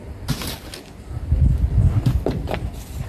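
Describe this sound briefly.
A shovel digging into stony ground. Its blade strikes and scrapes stones with several sharp clinks, between dull thuds as it is driven in and levered.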